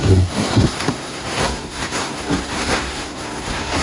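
A thin plastic bag crinkling and rustling continuously as hands bunch it up and pull it out of a cardboard box.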